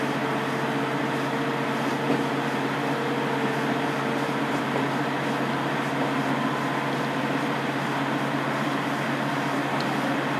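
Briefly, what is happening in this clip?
Sound inside a KiHa 47 diesel railcar, its original DMF15HSA six-cylinder diesel engine running steadily under the running noise of the car, with a faint whine that drifts slowly in pitch.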